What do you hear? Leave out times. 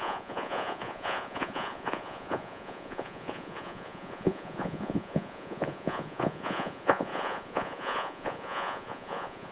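Hands pressing and patting pizza dough flat in a buttered pan.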